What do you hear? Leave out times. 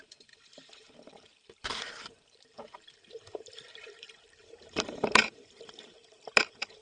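Underwater sound picked up by a submerged camera: a low steady water hum with scattered clicks and knocks.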